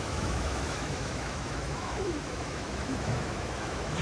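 Steady rush of whitewater rapids churning over rocks around a river-rapids raft.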